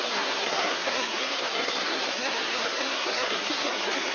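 Steady rush of river water running through a shallow riffle.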